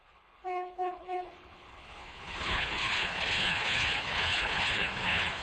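Express passenger train sounding three short horn blasts about half a second in, then passing close at speed with a loud rush and a regular beat of wheels and bogies going by.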